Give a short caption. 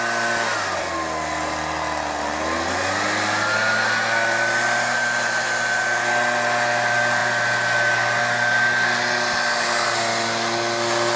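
Handheld leaf blower running steadily with a high whine.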